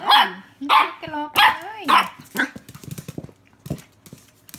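Puppy barking in play, about six sharp high-pitched yaps in the first two and a half seconds, then only faint scuffs and ticks.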